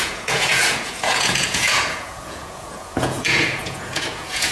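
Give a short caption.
Old foam rubber being torn and scraped off the plastic mesh front panel of a PC case: a string of short scratchy rips and rustles.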